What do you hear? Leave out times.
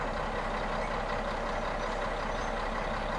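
Steam locomotive venting steam.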